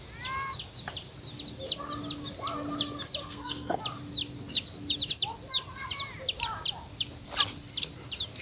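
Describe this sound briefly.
Chickens calling.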